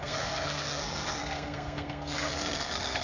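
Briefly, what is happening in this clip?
STILL FM-X 12 electric reach truck driving slowly, its electric drive giving a steady low hum over a rough mechanical rattle.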